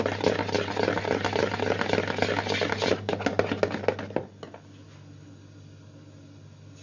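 A metal whisk beating crepe batter in a plastic bowl: a fast, steady run of clicks and scrapes. About four and a half seconds in it stops abruptly, leaving a quiet low hum, and a faint hiss starts near the end.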